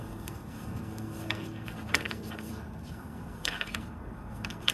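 Dog harness being unbuckled and slid off: a few short plastic-buckle clicks and clinks of its hardware, heard one at a time over a faint steady hum.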